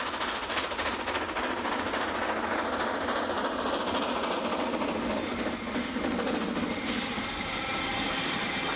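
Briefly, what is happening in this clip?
AC16 steam locomotive hauling a passenger train toward the listener, its exhaust and the wheels on the rails growing steadily louder as it draws close.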